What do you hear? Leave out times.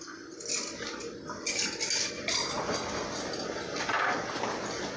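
Metal clinks and clacks of a hand-held citrus press and jigger as lime halves are squeezed: about five sharp clinks.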